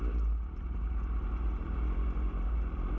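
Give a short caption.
Motorcycle engine running at a steady, low pace while the bike is ridden slowly, with heavy low rumble on the bike-mounted camera.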